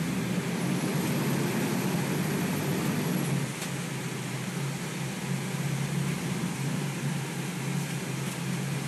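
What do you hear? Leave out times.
Ferrara fire engine heard from inside its cab while under way: a loud, steady engine drone and road noise.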